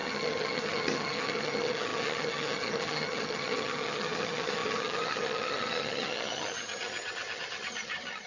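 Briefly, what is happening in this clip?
Breville Barista Express's water pump running, pushing water through the empty group head into a cup.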